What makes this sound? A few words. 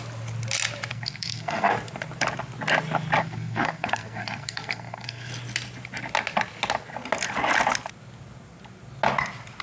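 plastic wrapper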